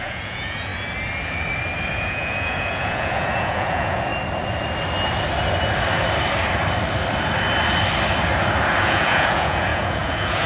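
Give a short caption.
Gulfstream III business jet's twin Rolls-Royce Spey turbofans spooling up to takeoff power.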